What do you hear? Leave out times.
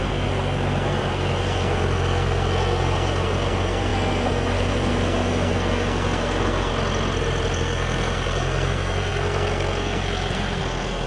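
Volvo compact wheel loader's diesel engine running steadily.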